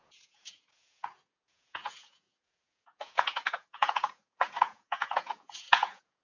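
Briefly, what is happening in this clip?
Typing on a computer keyboard.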